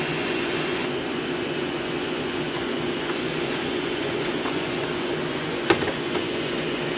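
MacBook Pro's cooling fans whirring steadily at high speed, a constant hum with a faint hiss, the machine still hot from a stress-test load. A light knock about six seconds in.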